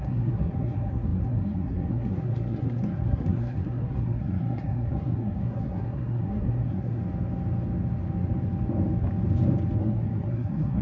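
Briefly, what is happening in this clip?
ICE 3 high-speed train running at speed, heard from inside the passenger car.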